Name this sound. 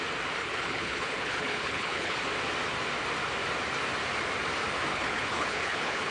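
rain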